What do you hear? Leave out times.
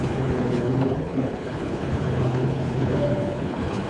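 Low-floor articulated tram running slowly past close by on a tight turning loop.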